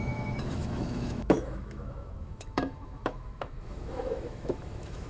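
Ceramic plates knocking and clinking as they are set down on a table, a handful of sharp knocks with the loudest about one and a half seconds in. The ringing tail of a service bell dies away at the very start.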